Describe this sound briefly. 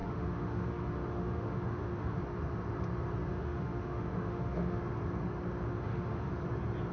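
Steady hum of a Tobu N100 Spacia X electric train's onboard equipment while it stands at the platform.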